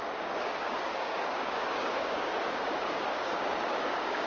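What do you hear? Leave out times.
A broad river flowing fast over a shallow riffle: a steady, even rush of water around a wading angler.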